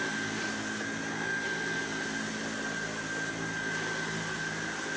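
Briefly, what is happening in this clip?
SEBO electric powerhead on a central vacuum hose, running steadily as it is pushed over carpet, with a high steady whine.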